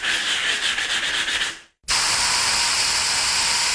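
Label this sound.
hairbrush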